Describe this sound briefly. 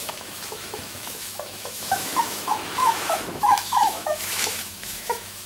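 Two-week-old miniature labradoodle puppies squeaking and whimpering.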